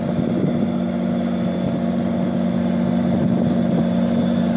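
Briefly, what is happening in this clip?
Large tractor's diesel engine running steadily as it pulls a plough, getting gradually louder as it comes closer.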